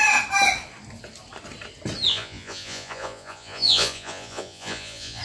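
A rooster crowing once at the start, loud and about a second long. It is followed by a few faint, short, falling chirps from birds, one every second or two.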